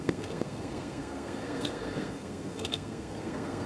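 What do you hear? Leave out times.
Steel tweezers clicking and tapping against a pocket watch's balance cock and movement plate as the balance is worked into its pivots: a few small, sharp metal ticks spread out, including a quick cluster of three.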